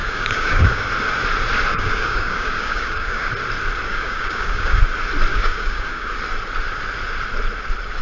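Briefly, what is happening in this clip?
Whitewater rapid rushing steadily around a kayak, heard close up from a camera riding the current.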